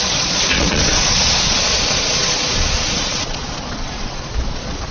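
Pork ribs sizzling directly over hot charcoal on a kettle grill, fat dripping onto the coals, with two clicks of metal tongs about a second in. The high sizzle drops away suddenly about three and a half seconds in.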